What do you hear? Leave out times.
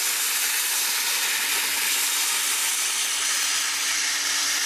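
Dry-ice blasting gun's compressed-air jet hissing steadily as it blasts a car A/C compressor clean, with a steady low hum underneath.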